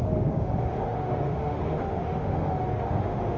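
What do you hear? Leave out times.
Muffled, steady rumble of wind and road noise from riding a bicycle through city traffic, picked up by the action camera's own microphone because the external microphone had switched off.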